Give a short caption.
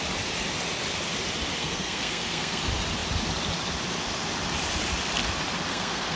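A small mountain stream rushing steadily over rocks below the path.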